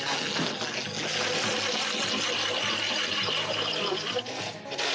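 Cordless power driver running screws into an RV window's frame, its motor whirring steadily with a high whine. Near the end it breaks off into a louder, harsher run.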